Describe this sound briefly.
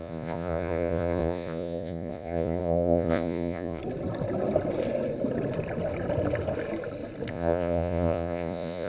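Muffled underwater rushing and bubbling through a GoPro's waterproof housing.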